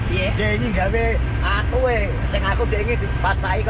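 People talking inside a moving car's cabin over a steady low rumble of road and engine noise.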